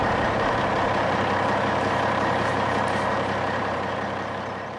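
Heavy truck engine running steadily, fading out near the end.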